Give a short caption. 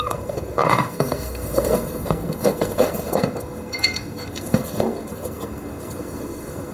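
Small metallic clicks and clinks as the gearbox drain plug on a Moto Guzzi Breva 750 is unscrewed by hand and pulled out.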